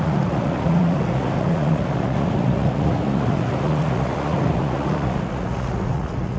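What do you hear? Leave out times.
Boat engines running with a steady low hum over the wash of waves in rough water, with wind buffeting the microphone.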